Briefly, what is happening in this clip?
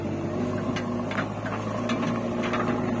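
JCB 3DX backhoe loader's diesel engine running under working load, its engine note rising and falling as the machine digs and moves.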